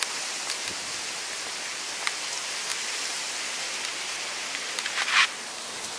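Steady outdoor background hiss, with a few sharp ticks and one louder short rasping noise about five seconds in.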